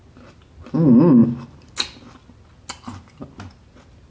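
Close-miked mouth sounds of eating green grapes. About a second in comes a short voiced sound from the throat with a wavering pitch, and after it a handful of sharp, wet clicks of chewing and lip smacking.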